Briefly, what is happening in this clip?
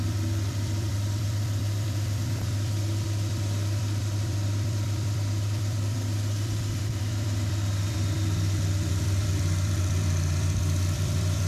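International Harvester 806 tractor's six-cylinder diesel engine running steadily under load, pulling a forage harvester that is chopping corn and blowing it into a wagon.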